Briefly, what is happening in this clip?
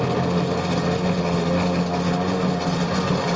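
Echidna OmniCut excavator-mounted rock saw cutting very hard (150+ MPa) Muschelkalk limestone: a steady, loud din of the saw wheel grinding through the stone together with the excavator's engine running under load.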